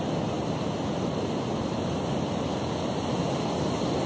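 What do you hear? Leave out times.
Steady surf: waves breaking offshore and washing up over a flat sandy beach, an even rushing noise that does not let up.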